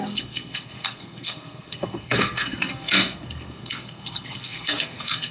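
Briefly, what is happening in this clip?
Spoon and fork clinking against plates and mussel shells while eating. A scatter of short sharp clicks.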